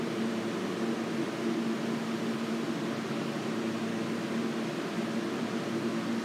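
R160 subway train standing in the station with its doors open: a steady hum with a few held low tones from its air conditioning and on-board equipment, over an even hiss.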